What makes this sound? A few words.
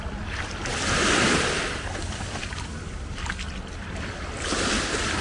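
ocean waves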